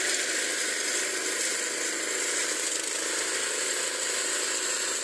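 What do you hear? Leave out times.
The Chinese-made 7 HP four-stroke engine of a walk-behind brush cutter runs steadily under load. Its vertical rotary blades, made from car leaf springs, are slashing through undergrowth.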